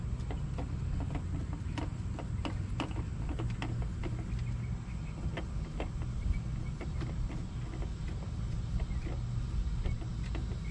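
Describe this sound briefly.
Spin-on diesel fuel filter being twisted off its housing by hand: scattered light clicks and taps.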